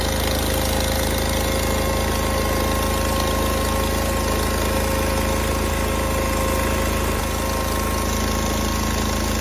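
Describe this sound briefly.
Garden tractor engine running steadily.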